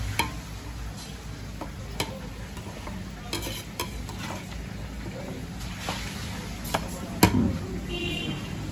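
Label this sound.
ladle stirring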